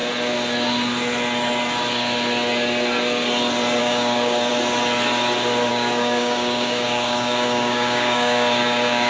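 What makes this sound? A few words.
machine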